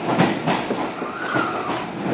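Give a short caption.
Tokyo Metro Tōzai Line subway train running, heard from inside the car: wheels clattering and knocking over the rails.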